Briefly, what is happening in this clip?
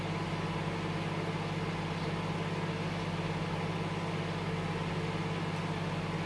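Dial-controlled microwave oven running with a steady hum.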